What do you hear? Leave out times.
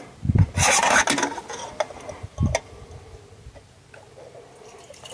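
A few low knocks and handling noise as a camping kettle is picked up from a backpacking gas stove.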